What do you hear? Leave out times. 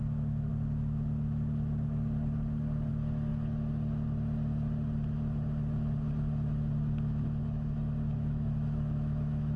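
Steady drone of an aircraft's engine in flight, with rushing air.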